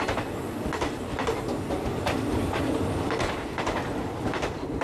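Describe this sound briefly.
Passenger train coaches rolling past, their wheels clattering over rail joints in quick, irregular clicks over a steady rumble.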